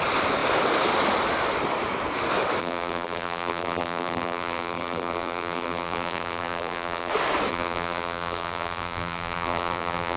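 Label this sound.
waves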